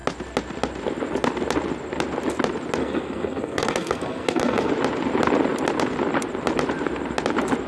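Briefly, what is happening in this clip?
Fireworks show.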